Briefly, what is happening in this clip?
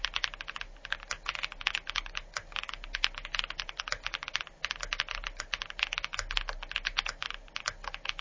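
Fast continuous typing on a Wuque Studio Freya Ultra custom mechanical keyboard, with factory-lubed Cupid linear switches, GMK Tenshi keycaps and a spring-and-gasket mounted plate.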